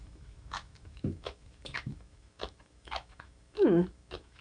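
Crunchy chewing of a mouthful of shredded green papaya salad: a string of short, crisp crunches. About four seconds in comes a short, louder closed-mouth 'mm' hum that falls in pitch.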